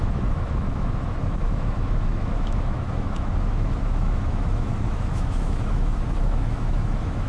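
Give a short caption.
Steady, loud low rumble aboard a car ferry: its engines mixed with wind on the microphone.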